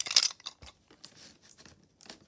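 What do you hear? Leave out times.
Thin clear plastic packaging and small boxes being handled: irregular clicks, crinkles and light rattles.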